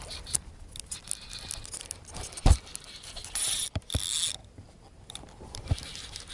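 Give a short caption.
Close handling noise: irregular scraping, rustling and sharp knocks right at the microphone.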